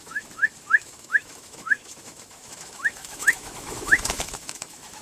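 Young racing pigeons giving about nine short, high, rising squeaky peeps as they crowd a hand to peck raw peanuts. About three and a half seconds in there is a brief scuffle of sharp pecks and wing rustle.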